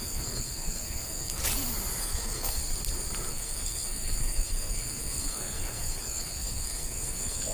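Steady, high-pitched insect chorus that runs unbroken, with a low rumble beneath it. A brief rushing noise comes about a second in, followed by a few faint clicks.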